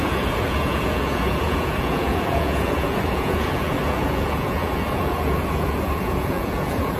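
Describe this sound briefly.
Bombardier metro train moving through the station: a loud, steady rumble of wheels and traction motors with a low hum, holding an even level with no distinct knocks or pauses.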